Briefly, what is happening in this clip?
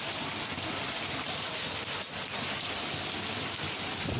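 Heavy hail mixed with rain falling steadily, hailstones hitting the ground.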